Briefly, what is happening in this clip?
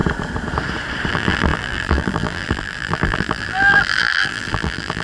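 Mountain bike rolling fast over a rough dirt track: the tyres run on the gravel, the bike rattles and knocks over bumps, and wind blows on the microphone.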